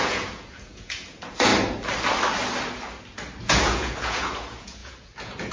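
Hand trowel slapping wet textured plaster onto a wall and dragging it across the surface: four strokes about two seconds apart, each a sharp slap followed by a scraping slide. The second stroke is the loudest.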